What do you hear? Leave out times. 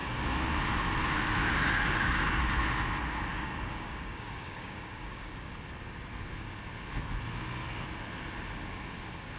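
Motorcycle on the move, heard through a helmet camera: engine running with road and wind noise.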